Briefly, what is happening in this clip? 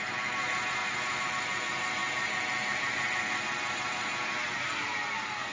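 SPM lathe spindle running with a steady, even whine while the tool turns a white plastic bar, with a hiss from the cut.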